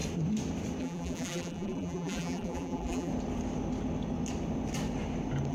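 Steady shop background noise with a scattered handful of light clinks and taps, about seven over six seconds.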